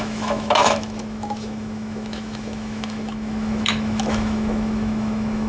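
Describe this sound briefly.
A few sharp plastic clicks and taps from a micropipette being handled.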